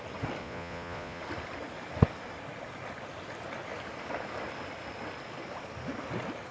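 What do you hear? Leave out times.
Fast river current rushing and gurgling over rocks, a faint steady rush of water. A few sharp knocks stand out.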